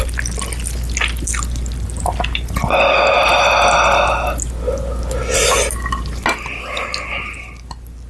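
Ramyun noodles pulled up out of a bowl of broth with chopsticks, broth dripping and splashing back into the bowl, louder for a moment about two and a half seconds in. Small clicks of chopsticks and spoon throughout, with one sharp knock about six and a half seconds in.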